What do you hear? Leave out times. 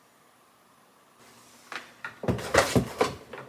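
Desk handling noises.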